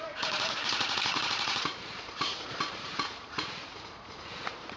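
Airsoft rifle firing a rapid full-auto burst of clicking shots for about a second and a half, followed by a few separate single shots spaced under a second apart.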